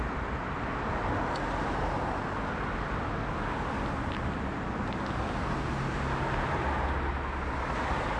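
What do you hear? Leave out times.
City street traffic noise heard from a moving bicycle: a steady low rumble of road and wind noise.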